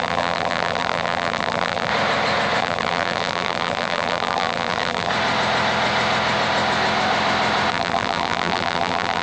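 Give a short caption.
Inboard marine diesel engine running at a steady idle on its first test run after installation.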